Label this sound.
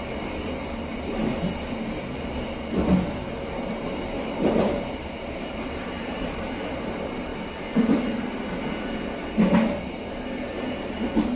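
train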